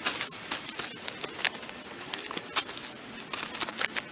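Spruce boughs rustling and crackling as they are pushed and arranged by hand on a shelter, with many irregular sharp crackles of needles and twigs.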